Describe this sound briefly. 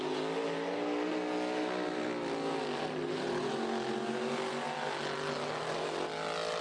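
Mud-racing truck engine running hard at high revs.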